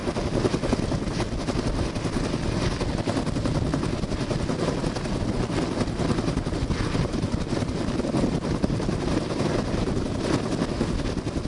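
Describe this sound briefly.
Helicopter hovering overhead, its rotor beating steadily in a rapid, even pulse.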